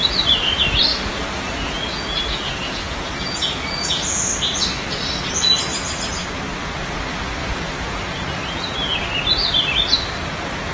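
Songbirds singing in short, quick warbling phrases, heard four or five times, over a steady low background rumble.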